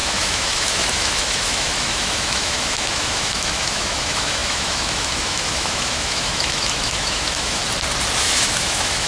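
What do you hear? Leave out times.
Steady rain falling, an even hiss, with a few short sharp ticks scattered through it.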